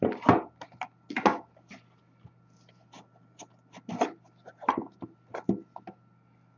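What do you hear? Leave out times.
Handling noise from a small black coin presentation box being worked open by hand.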